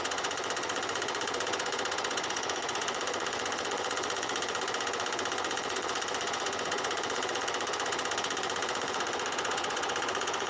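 Sankyo Dualux 1000 8 mm film projector running, with a steady, fast, even mechanical clatter of the film transport over the hum of its motor.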